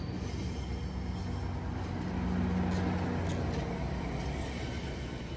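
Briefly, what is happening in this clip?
GO Transit bilevel passenger train rolling past and pulling away.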